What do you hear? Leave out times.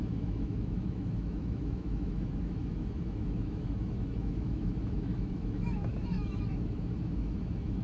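Steady engine and airflow rumble inside the cabin of a Boeing 757-300 airliner in flight at low altitude on its descent, heard from a seat over the wing. The rumble is loud, even and deep, with no changes in thrust.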